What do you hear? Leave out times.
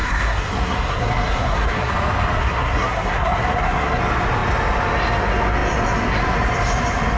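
CRRC Zhuzhou light rail vehicle running past on test.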